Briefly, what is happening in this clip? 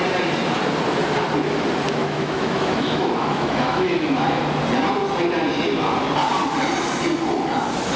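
Kintetsu 8000-series and 8600-series express train arriving at an underground platform. It rumbles over the rails with a whine that falls slowly in pitch as it brakes to a stop.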